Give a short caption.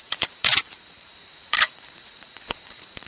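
Thin, flexible basket-weaving branches being handled and bundled, clicking and crackling against each other.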